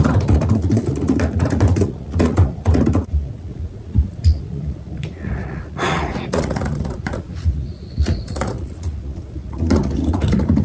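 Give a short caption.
Typing on a laptop keyboard: quick, irregular key clicks in flurries, with brief pauses between them.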